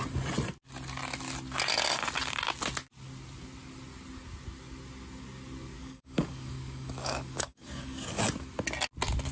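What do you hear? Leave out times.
Plastic packaging being unwrapped by hand: bubble wrap and shrink wrap crinkling and rustling in short irregular bursts.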